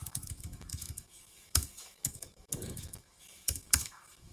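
Typing on a computer keyboard: a run of key presses with a few sharper, louder keystrokes, one a little under two seconds in and two close together near the end.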